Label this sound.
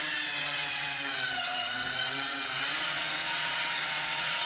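power saw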